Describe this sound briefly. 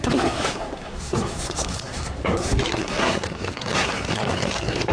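Plastic bubble-wrap packaging rustling as a cardboard box is pulled out of it and handled, with a few sharp knocks.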